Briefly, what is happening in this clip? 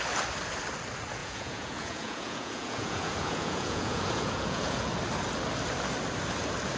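Ocean surf washing onto a beach, with wind buffeting the microphone.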